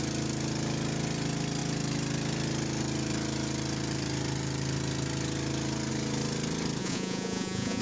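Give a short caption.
Pressure washer running steadily, with the hiss of water spraying from a 15-inch rotary surface cleaner as it is pushed across wet concrete.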